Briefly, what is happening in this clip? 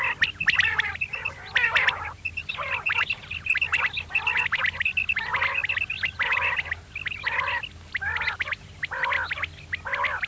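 Recorded quail (batair) calls, many short notes repeated rapidly and overlapping, as played for luring quail when hunting.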